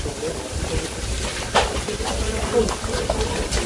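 Indistinct low talk from several people nearby, no words clear, over a steady low rumble, with a short click near the middle.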